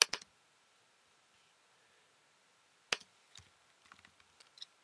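A computer mouse double-clicks just after the start, clicks once about three seconds in, and then a few faint keyboard keystrokes follow. Otherwise near silence.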